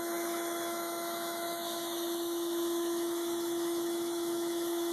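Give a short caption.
Shop vac running with a steady whine, sucking drilling chips out of a freshly drilled bolt hole in an aluminum cylinder head through a narrow reducer nozzle.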